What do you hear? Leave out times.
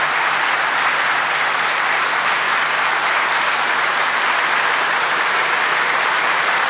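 Large audience applauding, steady and unbroken.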